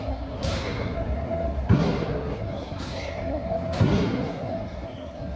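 A 3.5-ton belt (friction) drop forging hammer working hot stock: four heavy blows and metallic clanks about a second apart, over a steady hum.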